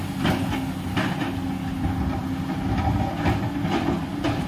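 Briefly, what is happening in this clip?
Komatsu PC210LC hydraulic excavator's six-cylinder diesel engine running steadily under digging load, with frequent knocks and scrapes as the steel bucket bites into a rocky earth slope.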